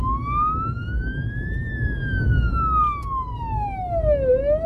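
The transport car's own emergency siren on a slow wail, heard from inside the cabin. It rises in pitch to a peak about two seconds in, falls for about two and a half seconds, and starts rising again near the end, over a steady low engine and road rumble.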